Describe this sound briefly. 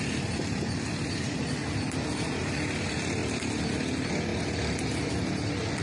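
Leafy greens being hand-picked from a garden pot: a few sharp clicks of stems snapping, over a steady low background hum.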